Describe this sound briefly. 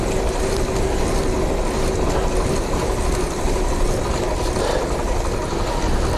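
Electric bicycle's Alba 500 W conversion-kit motor whining steadily under way, over a low rush of road and wind noise.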